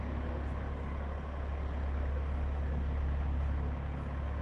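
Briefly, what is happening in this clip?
Heavy American-style semi-truck's diesel engine running at low revs as the truck creeps forward at walking pace, a steady low drone.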